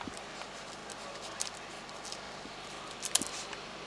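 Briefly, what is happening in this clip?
Low background hiss with a handful of sharp clicks or taps.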